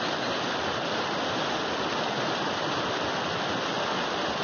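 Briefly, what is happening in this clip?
South Fork of the Kern River flowing over shallow, rocky riffles: a steady rush of water.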